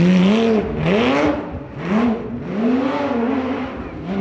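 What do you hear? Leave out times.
Porsche 911 GT3 rally cars' flat-six engines revving hard, the pitch climbing and falling again and again through gear changes and lifts, as the cars pass one after another.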